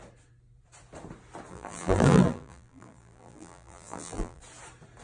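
A grown judo partner thrown onto a judo mat, landing with one loud thud and slap of a breakfall about two seconds in. Bare feet scuff on the mat before it, and a smaller thump comes near the end as he gets up.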